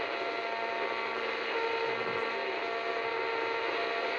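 FM static from a 1984 Emerson RC5806 clock radio's speaker as the dial is tuned between stations: a steady hiss with faint steady tones in it.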